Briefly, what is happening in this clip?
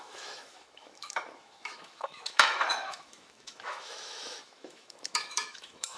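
Eating utensils clinking and scraping against bowls and dishes, in many irregular short knocks and clinks.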